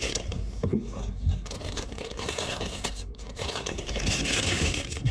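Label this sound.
paper packaging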